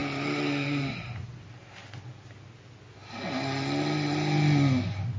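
A woman snoring in her sleep: two long, pitched snores about three and a half seconds apart.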